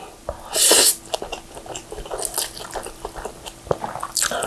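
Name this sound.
slurping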